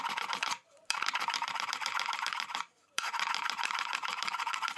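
Sandpaper, 120 grit, on a small hand block scrubbing quickly back and forth across the end grain of a hardwood cutting board: a rapid dry scratching. It pauses briefly twice and stops abruptly near the end.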